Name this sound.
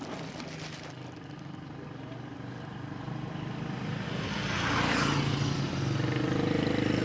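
vehicle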